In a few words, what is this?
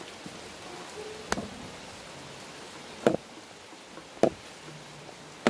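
rain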